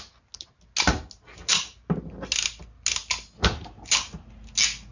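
Hand wire crimpers clicking in a string of irregular sharp clicks as the handles are squeezed, crimping a female spade connector onto the positive wire of a fuse link.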